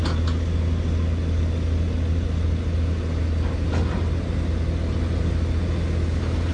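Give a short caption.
Heavy diesel dump truck engines running steadily as the trucks drive across a dirt site, a continuous deep drone.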